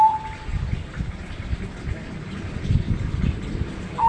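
Crossbred (krosing) zebra dove cooing its phrase twice, once at the start and again about four seconds in: each time a short bent note followed by a held note, over a steady low rumbling noise.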